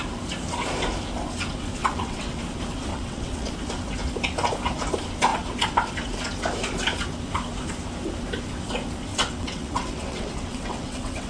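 Pigs eating from metal bowls: irregular wet chewing and smacking, with sharper clicks now and then, busiest around the middle.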